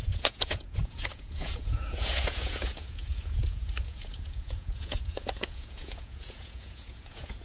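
A plastic cable tie being threaded and pulled tight around a water pump: scattered clicks, rustles and scrapes of handling, with a brief rasp about two and a half seconds in, over a steady low rumble.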